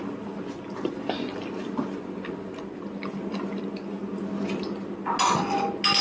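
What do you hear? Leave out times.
Toddler eating mandarin orange segments by hand off a plate.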